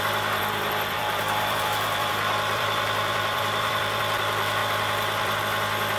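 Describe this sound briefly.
A 125 mm disc milling cutter with indexable inserts cutting C45 steel in a half side-and-face pass: steady machining noise from the spinning cutter and spindle.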